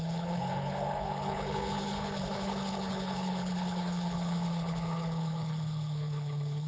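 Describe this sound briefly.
Honda CBR1000RR Fireblade's inline-four engine running at high revs under load, with wind rushing past the bike. The pitch slowly rises and falls.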